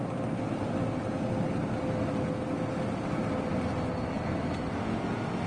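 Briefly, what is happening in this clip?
Yanmar YH850 combine harvester's diesel engine and threshing machinery running steadily under load as it cuts ripe rice.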